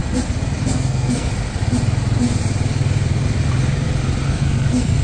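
City street ambience: a steady low rumble of motor traffic, with footsteps on pavement ticking about twice a second.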